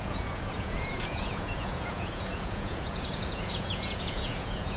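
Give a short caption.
Steady background ambience: an even hiss with a constant high whine and scattered faint chirps, without a clear single source.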